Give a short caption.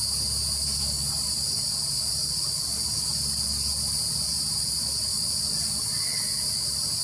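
Steady high-pitched drone of an insect chorus, with a faint low hum underneath.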